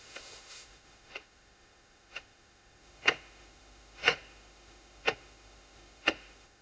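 Quartz wall clock ticking once a second. The ticks are faint at first and much louder from about two and a half seconds in.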